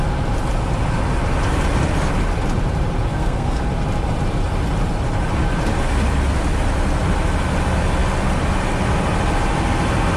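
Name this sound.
truck engine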